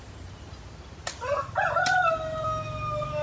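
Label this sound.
rooster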